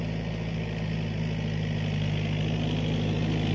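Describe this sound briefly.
New Holland TCE 50 tractor's diesel engine running steadily while driving an Agricom flail mulcher through weeds, a loud steady drone.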